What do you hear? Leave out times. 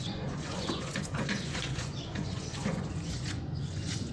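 Gloved hand kneading and mixing seasoned beef mince in a bowl: irregular wet squelching with small clicks.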